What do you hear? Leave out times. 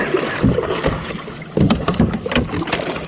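Fish being fought and netted beside a kayak.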